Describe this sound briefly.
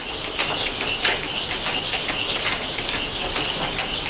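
Battery-powered rolling ball toy's small geared motor running, a steady whirring rattle of gears as the ball rolls across the tile floor.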